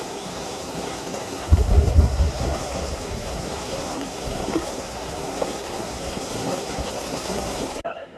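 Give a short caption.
Fast ebb-tide current rushing through a narrow mangrove creek in a steady churning rush of water, the outflow of a new-moon spring tide.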